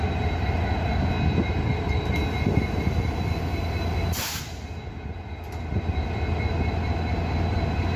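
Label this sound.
diesel locomotive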